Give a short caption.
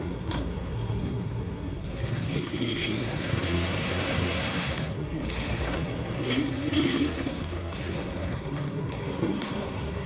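Cloth rustling as a cotton blouse piece is handled and folded at an industrial sewing machine, over a steady low hum.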